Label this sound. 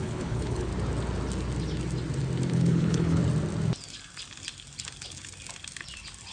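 grilling fish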